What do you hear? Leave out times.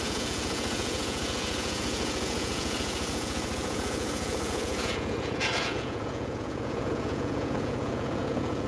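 Homemade circular sawmill running steadily as a log is fed through the blade.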